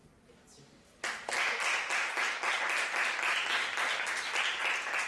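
Audience applauding, starting suddenly about half a second in and keeping up steadily.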